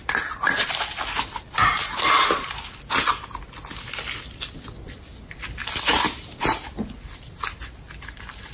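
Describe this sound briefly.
Slime being squeezed out of a toy tube, stretched and kneaded by hand: irregular sticky crackling and short tearing sounds, with a few sharper pops scattered through.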